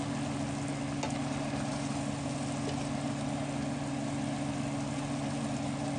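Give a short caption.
Pot of pinakbet vegetables simmering and sizzling on the stove, a steady hiss over a steady low hum, with a few light clicks of utensils.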